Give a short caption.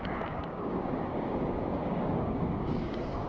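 Flooded whitewater rapids rushing loud and steady around a kayak, the river in high spate, with water splashing over the boat and the camera and a few sharp clicks.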